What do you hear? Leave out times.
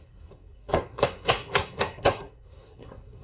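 Crinkle-cut knife slicing through raw potatoes and knocking on a wooden cutting board, one cut after another.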